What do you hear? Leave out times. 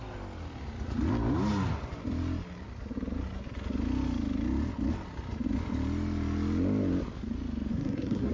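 Beta 300 two-stroke enduro motorcycle being ridden hard, its engine revving up and falling back again and again as the throttle is worked.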